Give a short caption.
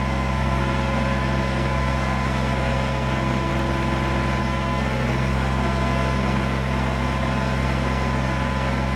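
Kubota BX23S's three-cylinder diesel engine running steadily while its backhoe digs a trench in hard shale, the engine note shifting briefly a few times as the boom and bucket work.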